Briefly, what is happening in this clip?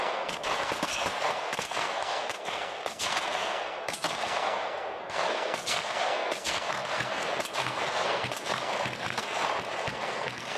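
Pistols fired rapidly by several shooters at once, the shots overlapping into a near-continuous stream of gunfire.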